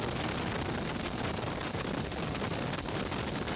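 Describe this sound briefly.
Rover Jet 1 kerosene-burning gas turbine car running at speed on track, a steady loud rush with a strong high-pitched hiss over wind noise in the open cockpit.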